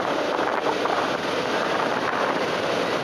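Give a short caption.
Steady rushing noise of a car rolling slowly along a sandy forest track, with wind buffeting the microphone.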